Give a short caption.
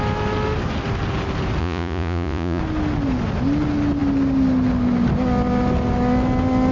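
Onboard sound of an F2 racing sidecar's 600cc four-stroke engine at race speed, under steady wind rush on the microphone.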